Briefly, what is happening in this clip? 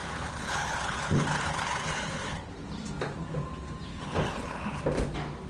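Footsteps and knocks of people moving about a narrow stairwell: a few dull thuds.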